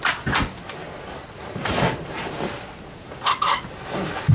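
A quick-release bar clamp being handled and worked, with sharp plastic-and-metal clicks: two near the start, a scrape about two seconds in, two more clicks about three and a half seconds in, and a low thump near the end.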